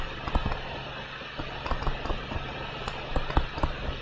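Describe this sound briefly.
Stylus tapping and scratching on a tablet or pen screen while words are handwritten.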